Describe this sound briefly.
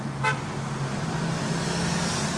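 Race convoy cars driving past at low speed, engines running with a steady droning hum and car horns tooting.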